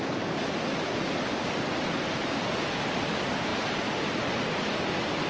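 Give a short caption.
Water rushing steadily over a river dam, a constant loud roar with no breaks.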